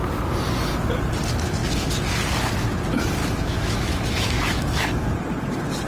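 Steady low background noise with a few faint clicks, the loudest about four and a half seconds in.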